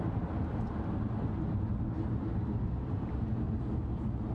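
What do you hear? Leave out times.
Steady road noise inside a moving car at highway speed: a low, even rumble of engine and tyres.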